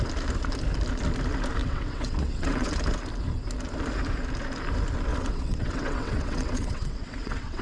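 Polygon Siskiu full-suspension mountain bike rolling fast down a dirt trail: knobby tyres crunching over dirt and small stones with the bike rattling, under steady wind rumble on the camera microphone.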